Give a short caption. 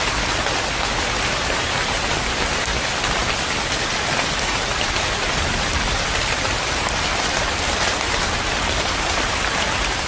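Steady rain falling on leafy trees and shrubs, an even rushing patter. A few sharper single drop hits stand out now and then.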